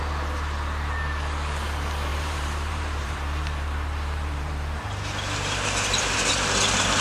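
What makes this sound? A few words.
vehicle engine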